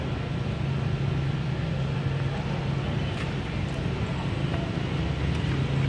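A steady low engine hum, with a few faint clicks over it.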